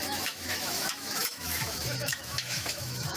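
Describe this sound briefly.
Metal spatulas scraping and clacking on a steel griddle as a heap of fried noodles is tossed and stirred, over the steady sizzle of the noodles frying. The strokes come quickly and irregularly.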